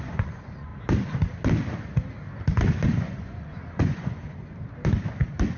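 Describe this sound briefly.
Aerial firework shells bursting in a rapid barrage.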